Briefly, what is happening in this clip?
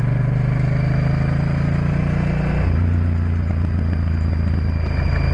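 Honda Varadero XL1000's V-twin engine running under way on a winding road.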